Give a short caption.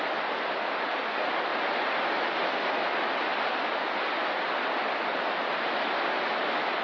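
Ocean surf: a steady rushing wash of waves that swells and eases slowly, with no distinct single crashes.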